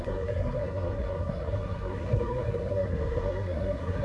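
Dam warning siren sounding a steady two-tone wail that signals the flood gates are being opened, over the low rumble of a moving vehicle. A single knock about halfway through.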